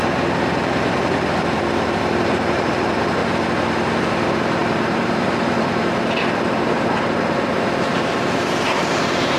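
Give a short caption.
Scania R560 V8 truck engine with an open, straight-through exhaust running steadily while its hooklift pulls a steel roll-off container up onto the truck.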